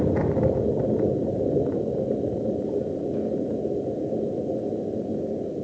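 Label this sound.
soundtrack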